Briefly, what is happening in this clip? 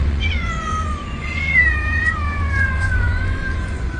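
Several stray cats meowing.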